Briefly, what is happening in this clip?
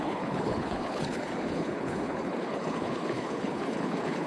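Small rocky creek running over a shallow riffle: a steady rushing of water.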